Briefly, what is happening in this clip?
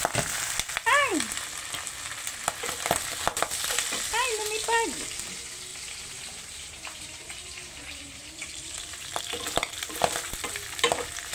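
Diced pork fat sizzling in hot oil in a frying pan as it is fried until brown, with a wooden spatula stirring and clicking against the pan.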